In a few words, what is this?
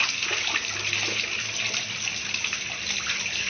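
water splashing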